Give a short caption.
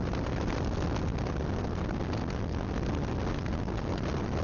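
Skater powerboat's Chief Custom engines running flat out at full throttle, a loud steady drone heard from on board, with wind buffeting the microphone.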